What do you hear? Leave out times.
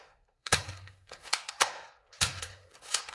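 Plastic toy dart blaster being handled and worked.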